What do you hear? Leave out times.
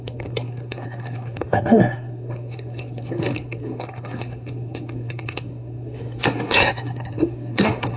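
Metal pipe tool scraping and picking inside the bowl of a corn cob pipe: bursts of quick clicks and scrapes.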